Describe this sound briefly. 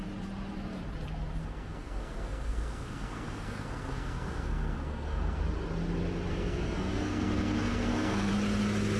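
Street traffic.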